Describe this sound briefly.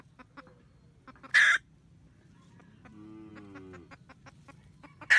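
Red junglefowl hen cackling to call the cock.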